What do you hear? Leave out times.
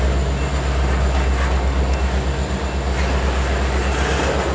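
Freight train of loaded tank cars rolling past at a steady speed, the wheels running on the rails with a steady rumble and clacking over the rail joints.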